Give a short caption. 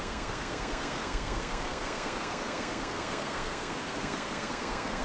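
Steady rushing of a mountain stream over rocks, with gusts of wind buffeting the microphone at times.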